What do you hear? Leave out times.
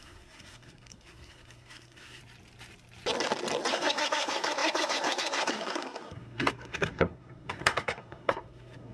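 Kitchen food-prep sounds.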